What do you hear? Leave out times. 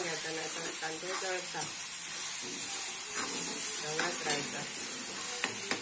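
Chopped onions and tomatoes sizzling in oil in a frying pan, stirred with a steel spoon that scrapes and clicks against the pan.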